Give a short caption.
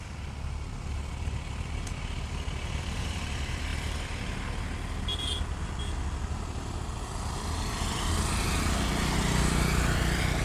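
Motor vehicles passing on a hill road.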